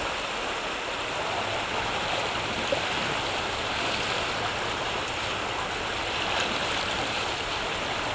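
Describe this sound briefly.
Whitewater rapids of a river in spring flood, rushing steadily.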